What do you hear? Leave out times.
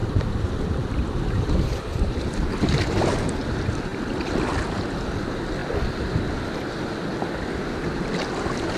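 Fast river current rushing and splashing around a kayak running a riffle, with wind buffeting the microphone.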